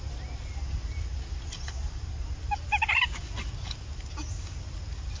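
A brief, harsh animal call about halfway through, over a steady low background rumble and a few faint rustles.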